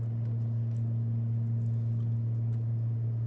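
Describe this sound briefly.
Steady low hum of a window air conditioner running.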